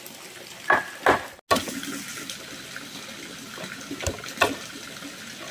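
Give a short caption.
Sharp knocks and clacks of hard objects at irregular intervals, some single and some in quick twos and threes, over a faint steady hiss.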